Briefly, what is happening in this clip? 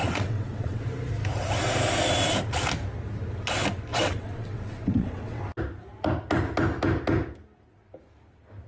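Carpentry work on a wardrobe drawer fitted with ball-bearing metal slides.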